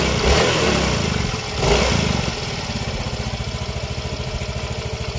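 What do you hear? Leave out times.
Yamaha Mio i125 scooter's single-cylinder engine running with the CVT cover off and the drive belt and clutch bell spinning, the belt turning smoothly without flapping on its new RS8 CVT set.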